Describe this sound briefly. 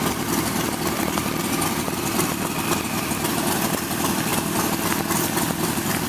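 Motorcycle engines idling steadily, with no revving and a couple of faint clicks.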